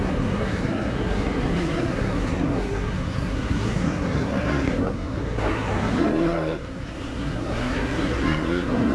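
Engine of a KTM 250 SX-F four-stroke motocross bike running under throttle. Its pitch climbs steeply twice as it accelerates, about five and a half seconds in and again near the end.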